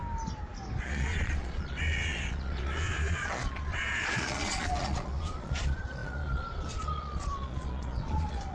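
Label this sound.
crow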